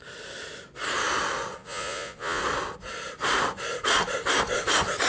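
A man breathing hard: a few long breaths at first, then quick, loud gasping breaths, about two to three a second, over the last two seconds.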